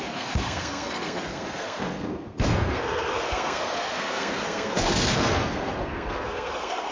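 Booms: a short sharp crack less than half a second in, then two heavy booms about two and a half seconds apart. Each boom hits suddenly and rolls off into a long rumble, and the first of the two is the loudest.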